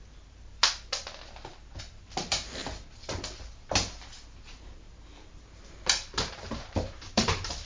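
An American Staffordshire terrier puppy eating and moving about on a laminate floor: irregular sharp clicks and crunches, starting about half a second in.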